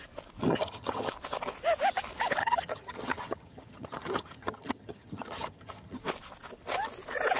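Crinkling and crunching of shiny foil-type wrapping paper on a present as a baby grabs and shoves it across the carpet: many short, irregular crackles. A couple of brief high baby squeals come through, around two seconds in and near the end.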